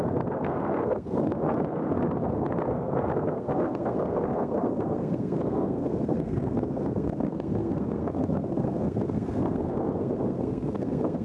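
Wind on the camera microphone: a steady, even rushing noise.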